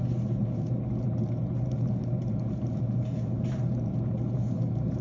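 Steady low rumbling hum of a covered stainless pot of beef and cabbage soup boiling on an electric stove.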